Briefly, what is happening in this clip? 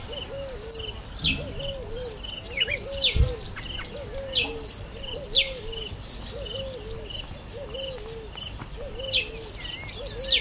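Bushveld ambience.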